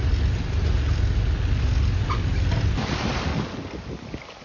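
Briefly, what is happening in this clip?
Low rumble and road noise in the cabin of a moving van, with wind buffeting the microphone.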